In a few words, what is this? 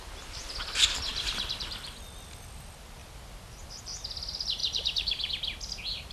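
bird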